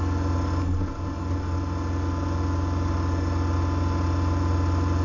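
Kubota BX25 sub-compact tractor's three-cylinder diesel engine running steadily while it powers the backhoe's hydraulics during digging.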